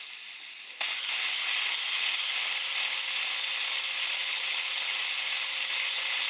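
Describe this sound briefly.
Dental implant handpiece drilling with a steady high whir and hiss, marking the implant site in the bone of a jaw model.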